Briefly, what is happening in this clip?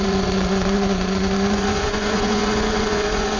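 BMW S1000R inline-four engine running at steady riding revs.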